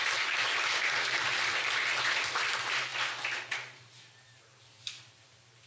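A small audience applauding with many hands clapping, dying away about three and a half seconds in. A single click follows near the end.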